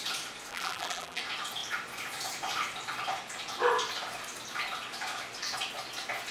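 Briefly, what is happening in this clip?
A hand rearranging a twiggy driftwood branch in an aquarium: faint, irregular rustles and small clicks of wood.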